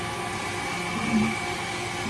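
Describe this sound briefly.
FYSETC Voron Trident CoreXY 3D printer running a print.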